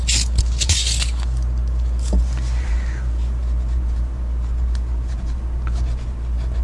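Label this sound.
pencil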